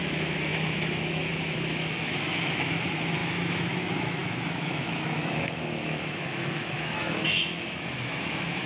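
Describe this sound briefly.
Several motorcycle engines running steadily at low speed as the bikes ride through floodwater, with water washing and splashing around their wheels.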